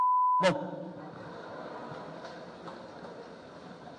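A broadcast censor bleep, one steady high beep about half a second long, masking a swear word in the speech. It is followed by a steady low hum of background room noise.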